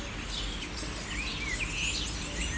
Borov gozdicek, Nova Gorica, Slovenia - The sounds of nature
Stopping in the little woods in the city, birds mixed with the sounds of cars.
12 June, 20:30